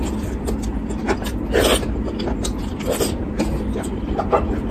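Eating rice by hand from a steel plate: fingers scraping and gathering rice on the metal, with wet chewing and mouth sounds in between and a few sharper clicks.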